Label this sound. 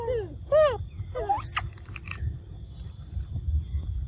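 monkey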